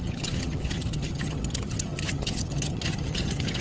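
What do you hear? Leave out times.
Cats crunching dry kibble: a rapid, irregular run of crisp clicks, over a low rumble of wind on the microphone.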